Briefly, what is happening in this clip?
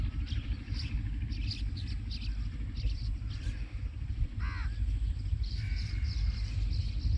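Birds calling and chirping throughout, with several clear whistled calls that fall in pitch, over a steady low rumble.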